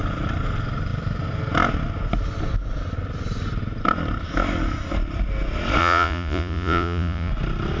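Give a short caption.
Kawasaki sport quad's engine running continuously under throttle as it is ridden, heard from a helmet-mounted camera with a heavy low rumble. Scattered short knocks and clatter from the machine over the ground.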